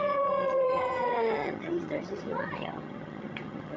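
A long, high-pitched "woooo" call from a single voice, held and slowly falling in pitch, cut off about one and a half seconds in. Only faint, brief sounds follow.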